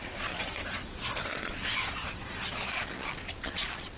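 Pages of a large hardback book being handled and turned: soft, scattered paper rustles and crackles, loudest about one and a half seconds in.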